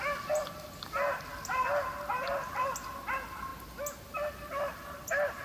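A pack of beagles baying while running a rabbit's scent trail: a quick series of short yelping barks, two or three a second and sometimes overlapping, that stop near the end.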